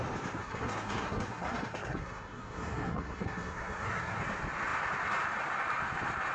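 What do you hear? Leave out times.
Passenger train running at speed, heard from inside the coach by the window: a steady rush of wheel and wind noise with frequent knocks from the wheels on the track.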